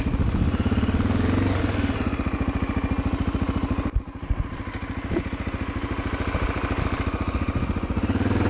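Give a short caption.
Honda XR650L's single-cylinder four-stroke engine running as the motorcycle is ridden along a dirt road.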